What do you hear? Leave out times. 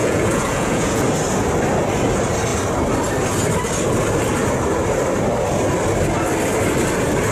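Freight train tank cars rolling past close by: a steady, loud rumble and clatter of steel wheels on the rails.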